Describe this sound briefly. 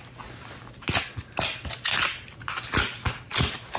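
Glossy slime being stretched and squeezed by hand, giving a run of clicks and small pops.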